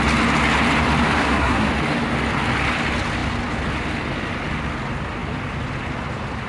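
Bristol Blenheim's two Bristol Mercury radial engines running at taxiing power as the aircraft moves away, the engine drone fading steadily.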